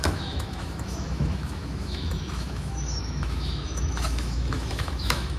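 Footsteps on old wooden floorboards, with a few sharper knocks over a low, steady rumble.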